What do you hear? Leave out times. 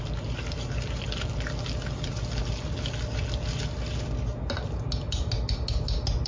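Wire whisk beating thick brown butter frosting in a stainless steel saucepan.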